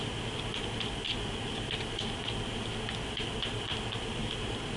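A deck of Lenormand cards being shuffled by hand: irregular, sharp little clicks and taps of card edges, a few a second.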